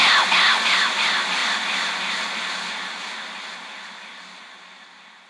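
Afterhours FM station ident tail: the spoken "After Hours" repeating through a delay echo about three times a second, each repeat fainter, over a whooshing swell that fades out.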